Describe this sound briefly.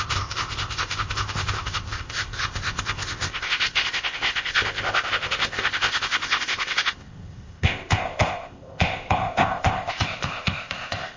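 Carved wood being scraped and rubbed by hand, a dense rasping sound.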